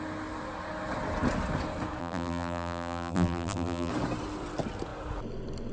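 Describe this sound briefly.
4WD engines working slowly up a rocky track. It starts briefly with the Toyota Prado's 3.0-litre turbo-diesel.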